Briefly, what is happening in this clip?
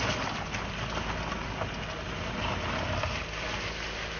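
2020 Toyota RAV4 TRD Off-Road's 2.5-litre four-cylinder engine revving up and down several times as the SUV crawls up a loose dirt slope. Wind buffets the microphone throughout.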